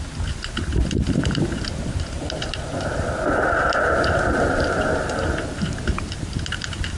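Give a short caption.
Underwater sound picked up by an action camera in its waterproof housing.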